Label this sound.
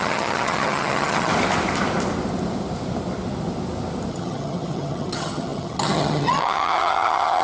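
arrow impact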